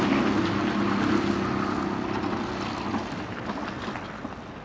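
Small moped engine buzzing steadily, fading away as the riders move off.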